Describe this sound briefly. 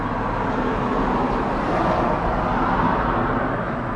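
A road vehicle passing.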